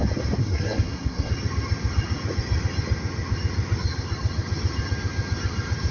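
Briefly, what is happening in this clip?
Amtrak Superliner passenger cars rolling along the track, a steady low rumble of steel wheels on rail with faint steady high-pitched tones above it.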